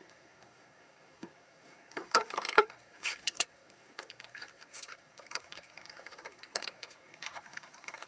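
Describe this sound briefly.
Hand disassembly of an old Black & Decker corded drill: a screwdriver working screws out of the plastic housing, with scattered clicks and knocks as screws, tools and the drill are handled and set down on a wooden bench.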